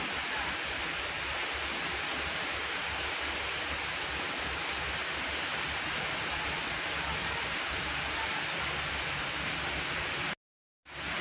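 Steady, even background hiss with a faint low hum, no other events; the sound drops out completely for about half a second near the end.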